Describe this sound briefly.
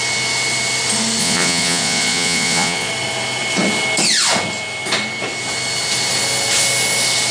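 Nagai 80 NCDT paper cutter running: a steady motor and blower hum, with a lower tone joining in now and then.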